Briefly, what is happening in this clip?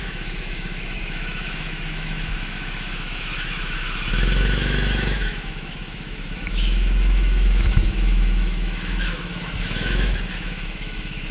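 Go-kart engine running under the driver on track, its note rising and falling from lap driving.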